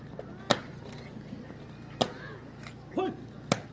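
Sharp cracking impacts, about one every second and a half, with a man's short rising-and-falling shout about three seconds in, over a steady outdoor background.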